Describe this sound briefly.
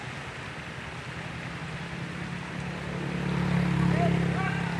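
Outdoor roadside ambience: vehicles passing on the highway.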